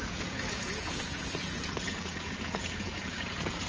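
Steady trickle of running water from a small garden fountain.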